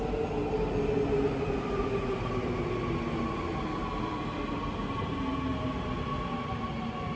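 Electric subway train pulling into the platform, its motor whine gliding slowly down in pitch as it brakes, over a steady rumble of wheels on rail.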